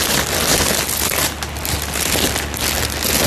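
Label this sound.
plastic packaging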